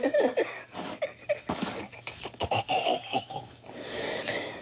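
A woman laughing in wheezy, breathy bursts after a short voiced start.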